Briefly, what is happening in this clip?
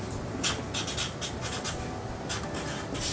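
Felt-tip markers scratching across poster paper in short, irregular strokes, over a steady low room hum.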